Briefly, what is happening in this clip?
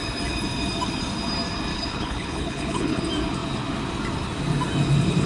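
Luas light-rail tram (Alstom Citadis) passing close by on a curve, its wheels squealing in steady high tones over a low rumble of the running gear.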